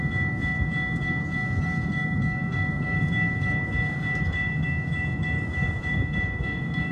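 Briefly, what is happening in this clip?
Double-stack intermodal freight train rolling slowly past as it slows down: a steady low rumble of the cars on the rails, with a steady high-pitched squeal over it.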